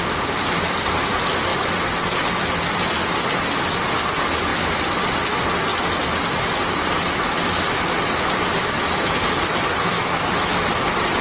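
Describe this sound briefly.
Heavy rain falling in a steady, dense hiss, with a faint steady tone underneath.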